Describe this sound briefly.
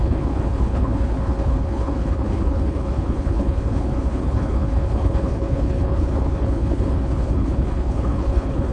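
City bus heard from inside the passenger cabin: engine and running noise with a steady low rumble and a thin steady hum.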